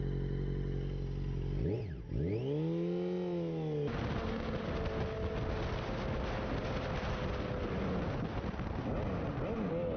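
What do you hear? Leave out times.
Motorcycle engines running under way, with a rushing noise over the microphone, across several short riding clips joined one after another.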